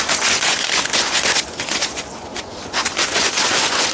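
Golden retriever digging in snow with its front paws: quick runs of crunching, scraping strokes, in two spells with a pause of about a second and a half in the middle.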